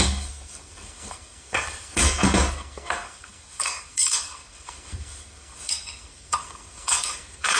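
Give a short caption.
Metal parts of a Milwaukee M18 FUEL angle grinder being taken apart by hand: the side handle is unscrewed, and a two-pin spanner wrench works the flange nut so the cutting disc can come off. Irregular clicks, clinks and knocks.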